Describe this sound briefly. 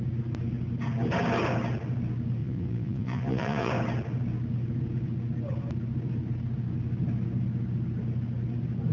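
Steady low electrical hum from a machine in the room.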